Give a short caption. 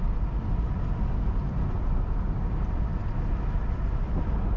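Camper van driving on a country road: a steady rumble of engine and tyre noise heard from inside the cab.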